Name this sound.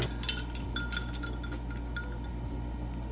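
metal straw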